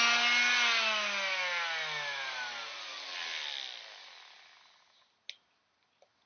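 Electric palm sander's motor running, then switched off about half a second in, its pitch falling steadily as it winds down over several seconds. Two small clicks come near the end.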